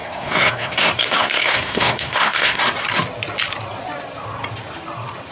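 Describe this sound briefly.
Raw green jackfruit being sliced on a boti, an upright floor-mounted blade: groups of quick, crisp cutting strokes through the firm flesh and spiky rind, with short pauses between the groups.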